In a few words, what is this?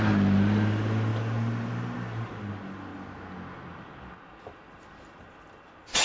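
breaking glass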